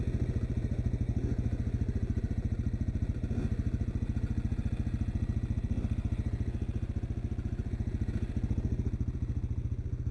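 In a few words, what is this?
ATV engine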